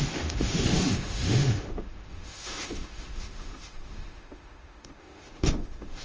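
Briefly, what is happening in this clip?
Cardboard shipping box being torn open by hand.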